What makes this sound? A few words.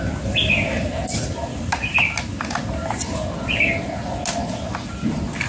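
birds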